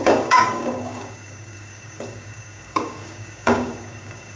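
Metal ladle stirring and frying chicken pieces in a yogurt masala in an aluminium pot, knocking against the pot about five times, over a low steady hum.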